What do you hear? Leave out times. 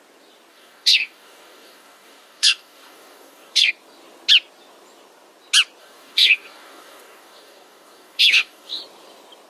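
House sparrow chirping.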